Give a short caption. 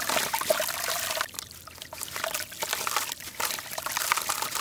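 Hands crumbling a wet block of charcoal into a basin of water: gritty crunching and crackling, with trickling and splashing as paste and lumps drop into the water.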